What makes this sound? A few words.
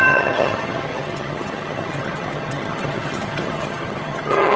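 train horn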